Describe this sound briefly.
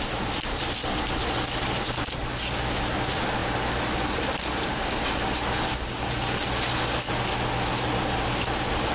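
Small steel balls and rings of a skateboard ball bearing clicking and rattling against each other as they are handled.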